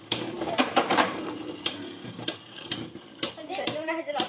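Two Beyblade spinning tops whirring in a plastic stadium, clacking sharply again and again as they strike each other and the stadium wall.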